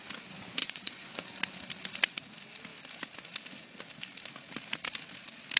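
Wooden pallet fire crackling, with sharp irregular snaps and pops, several a second, over a faint hiss of the flames.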